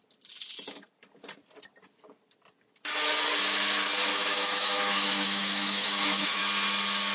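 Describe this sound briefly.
DeWalt plunge track saw running along its guide rail and cutting through a wooden worktop panel, a steady motor whine under load.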